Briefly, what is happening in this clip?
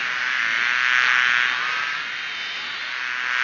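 Flies buzzing in flight.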